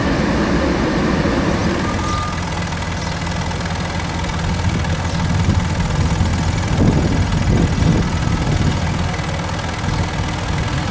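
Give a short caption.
A car engine idling steadily, a low even hum.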